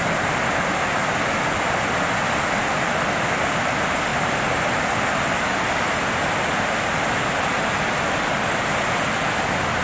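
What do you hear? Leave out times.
Fast-flowing river water pouring over a concrete weir into rapids: a steady, unbroken rush.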